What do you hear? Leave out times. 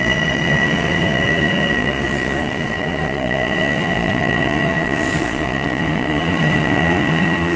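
Metro-North electric multiple-unit train moving through the station.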